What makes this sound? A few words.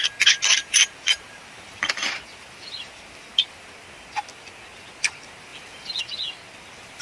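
spoon and bowl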